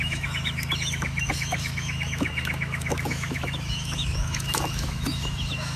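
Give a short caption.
A group of ducklings peeping continuously.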